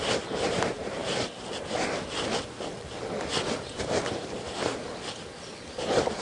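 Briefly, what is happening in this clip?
Horse walking under a rider on soft arena sand: muffled, uneven hoofbeats.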